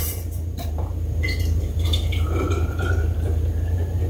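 Hot custard poured from a jug into a stainless-steel vacuum flask: a faint pour, with a faint tone rising slightly in pitch in the second half as the flask fills. A low steady hum lies underneath.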